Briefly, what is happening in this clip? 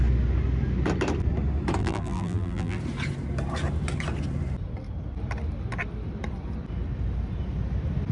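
A steel spoon clanking and scraping against a steel kadai while noodles are stirred and tossed.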